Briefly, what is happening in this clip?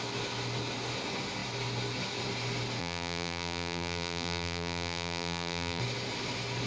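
A steady mechanical hum with a soft hiss.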